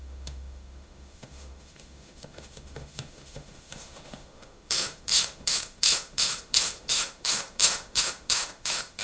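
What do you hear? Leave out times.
Ratcheting screwdriver turning the spring-loaded intonation screw into a bass bridge saddle.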